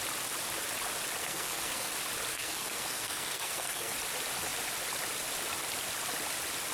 Aniseed Valley Road, Aniseed Valley, New Zealand - Waterfall
Water gently making its way down the rock-face to a small pool. Australian sheep dog in the background